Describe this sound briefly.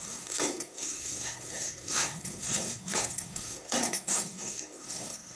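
Steel spoon tapping and scraping against a non-stick pan while stirring mashed potato.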